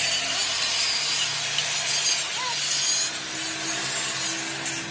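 Large angle grinder with an abrasive disc grinding down weld beads on a steel truck axle housing. It makes a steady, harsh grinding hiss.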